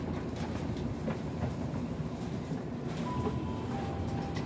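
Tokyu Toyoko Line commuter train heard from inside its cab: a steady low rumble with scattered clicks and knocks, and two brief high tones a little after the middle.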